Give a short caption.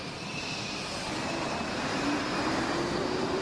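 Toronto streetcar running along the street, heard from on board: a steady rumble of wheels on rail.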